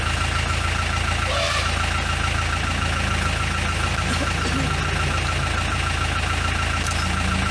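A vehicle engine idling steadily: an even low hum with a fast, regular ticking over it.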